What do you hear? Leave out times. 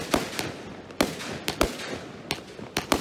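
Brothers Pyrotechnics 'The Rival' roman candle combination barrage firing.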